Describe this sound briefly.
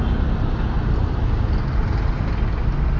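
Honda SH150i scooter riding in city traffic: engine and wind noise on the microphone.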